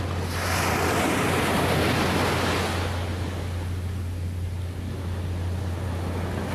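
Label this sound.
waves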